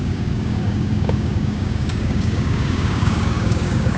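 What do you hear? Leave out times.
Motor vehicles passing one after another, with a steady engine hum underneath.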